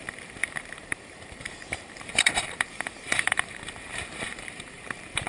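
Handling noise on a chest-mounted camera during fly casting: irregular clicks and rustles, with one sharp knock about two and a half seconds in.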